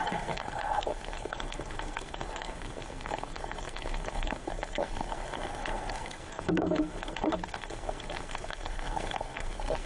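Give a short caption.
Underwater noise heard through a camera in shallow reef water: a dense, steady crackle of small clicks.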